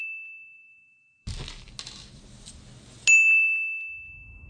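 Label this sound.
ding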